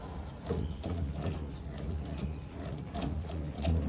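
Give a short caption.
Irregular small clicks, taps and rattles of hands handling computer hardware.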